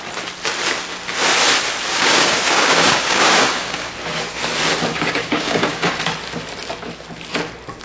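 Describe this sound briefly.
Close handling noises.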